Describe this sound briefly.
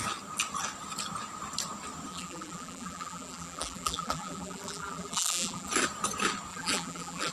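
Close-up crunching and chewing of crisp fried crackers (kerupuk).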